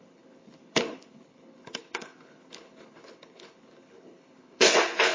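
A single sharp thump about half a second in, a person slumping down onto a table in a mock faint, followed by a few light knocks and, near the end, a louder burst of rustling and clatter.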